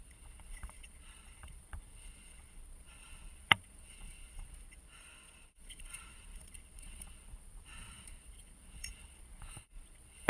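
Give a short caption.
Climber moving over granite: hands and shoes scraping and knocking on the rock, and gear clinking now and then, over a low wind rumble on the microphone.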